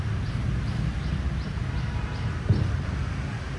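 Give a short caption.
Steady low rumble of distant city traffic.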